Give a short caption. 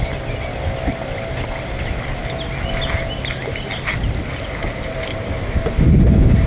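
Baitcasting reel being cranked while an angler fights a hooked striped bass, over low wind and water noise on the boat, with a steady thin whine throughout.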